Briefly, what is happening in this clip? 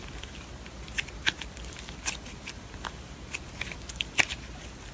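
Slime being stretched, squeezed and folded by hand: quiet, scattered sticky clicks and small crackles.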